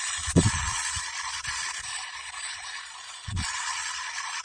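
P-SB7 spirit box sweeping through radio frequencies, giving a steady hiss of static with brief dropouts as it jumps between stations. Two low thumps come through, about half a second in and again at about three and a half seconds.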